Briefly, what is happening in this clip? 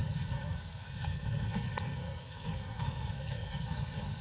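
Outdoor ambience: a steady high-pitched insect drone over a low rumble, with a few faint ticks and two sharp clicks.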